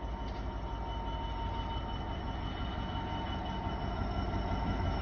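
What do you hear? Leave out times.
Freight train hauled by a Class 66 diesel locomotive rolling slowly past, a steady low rumble that grows louder.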